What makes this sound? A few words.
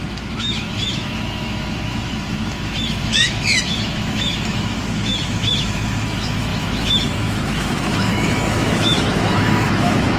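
bird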